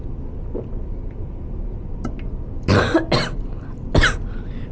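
A woman coughing hard three times in quick succession, about three seconds in, after inhaling pre-workout powder.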